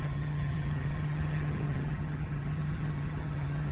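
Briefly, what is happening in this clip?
BMW S1000R inline-four motorcycle engine running at a steady cruising speed, one even engine note over wind and road rush.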